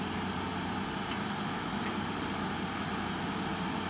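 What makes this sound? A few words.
excavator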